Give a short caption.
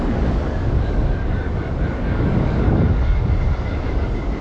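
Wind rushing over the microphone of a helmet or bike-mounted GoPro as a mountain bike rolls along paved road.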